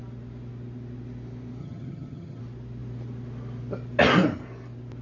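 One short cough about four seconds in, over a steady low hum.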